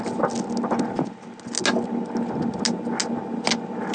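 A handful of small, sharp plastic clicks and taps as an Athearn Blue Box model locomotive truck is pried open and taken apart by hand with a small screwdriver.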